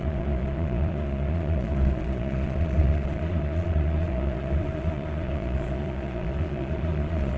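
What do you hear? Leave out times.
Electric bus cruising, heard from inside the passenger cabin: a steady low rumble of the running bus with the electric drive motor's steady whine on top.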